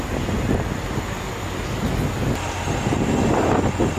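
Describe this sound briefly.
Diesel engines of a line of parked semi trucks idling, a steady low hum and rumble.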